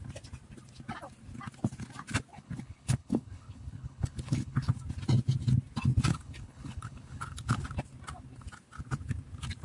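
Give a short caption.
Scattered sharp clicks and knocks of desoldering work: a spring-loaded desoldering pump being cocked and fired at the solder joints of a circuit board, with tools and boards handled on a wooden table.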